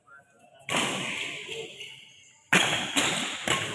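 Badminton rally in an echoing sports hall: sharp knocks of rackets hitting a shuttlecock and shoes striking the court. Two sudden loud hits, about a second in and near the middle, each ringing on in the hall, with quicker knocks toward the end.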